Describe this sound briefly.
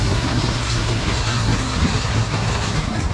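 Coin-operated ice-making machine running with a steady low rumble and a continuous rattling clatter, while no ice comes out of the chute.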